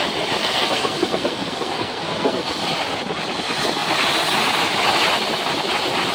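Ocean surf breaking and washing against the rocks of a jetty, a steady rushing wash with wind buffeting the microphone.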